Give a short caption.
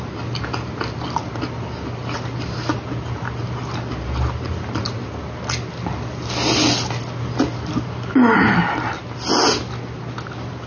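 Close-up chewing of a mouthful of rice, beans and meat, with small sharp clicks scattered through it, such as a fork against a glass plate.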